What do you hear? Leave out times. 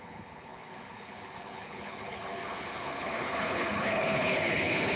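Koleje Dolnośląskie electric multiple unit passing along a station platform.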